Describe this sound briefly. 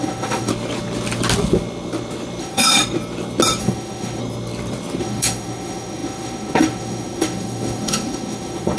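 Dishes and cutlery clinking during a meal.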